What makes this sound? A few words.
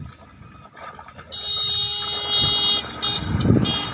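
vehicle horn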